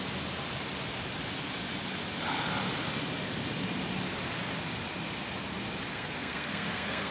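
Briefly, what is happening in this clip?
Mercedes-Benz OC500LE single-deck bus's diesel engine running, broken by a few short bursts of compressed-air hiss.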